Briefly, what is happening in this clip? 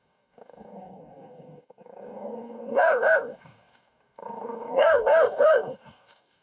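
A dog growling and barking.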